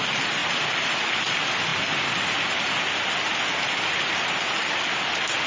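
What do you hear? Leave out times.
Heavy rain pouring steadily onto a street, lawn and trees, an even, unbroken hiss.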